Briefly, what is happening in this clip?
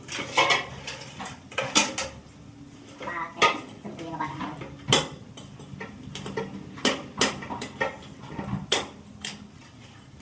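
Irregular clinks and knocks of a knife and the carcass against a metal basin while a plucked goose is cut open.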